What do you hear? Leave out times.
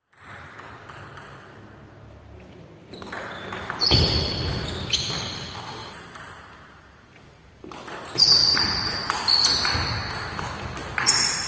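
A table tennis ball clicking back and forth between paddles and table in several short rallies, each hit a sharp tick with a bright ping, with pauses between the points.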